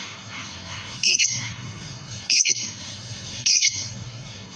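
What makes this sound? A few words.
lovebird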